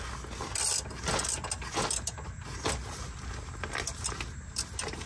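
Light metallic clicks and clinks at irregular intervals, from hands working around a transmission jack and transmission mount under a truck.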